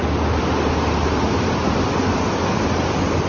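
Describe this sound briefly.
Steady, loud rush of fast-flowing stream water, an even hiss with no breaks.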